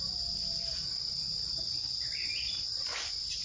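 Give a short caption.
Steady, shrill chorus of crickets or similar insects, a continuous high-pitched drone.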